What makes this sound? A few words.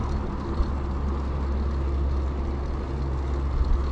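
bicycle ride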